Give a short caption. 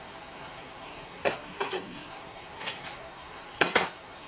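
Sharp knocks and clacks of kitchen things being handled as syrup and butter are fetched.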